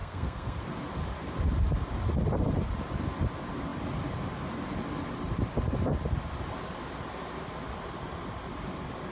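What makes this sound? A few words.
wind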